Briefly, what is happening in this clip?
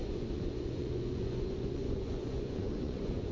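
A motor vehicle driving, its engine running under dense low road and drive noise, with the engine pitch creeping slowly upward.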